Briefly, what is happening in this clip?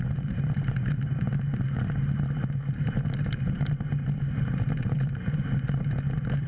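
Mountain bike rolling fast down a dirt and gravel trail: a steady low hum and rumble from the knobby tyres and coasting rear hub, with small clicks and rattles over rocks and wind on the camera microphone.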